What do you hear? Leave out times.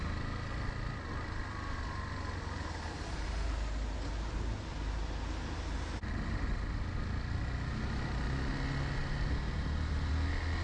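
Motorcycle engine running as the bike is ridden along wet streets, its note rising and falling with throttle and gear changes, under steady wind rush on the camera mic and tyre hiss on the wet road.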